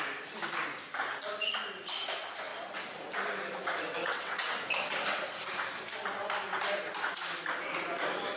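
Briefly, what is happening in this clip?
Table tennis rallies: a ping-pong ball being struck by rubber-faced paddles and bouncing on the table, a quick run of sharp clicks that stops and restarts between points.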